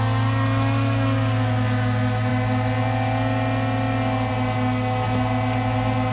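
Quadcopter camera drone's propellers and motors humming steadily, several tones together that drift slightly in pitch as it manoeuvres.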